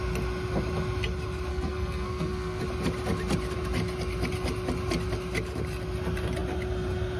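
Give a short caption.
Hand scraping of a rusted, pitted steel condensate drain pan in a rooftop HVAC unit.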